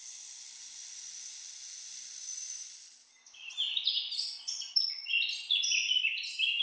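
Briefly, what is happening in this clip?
Layered rainforest sounds.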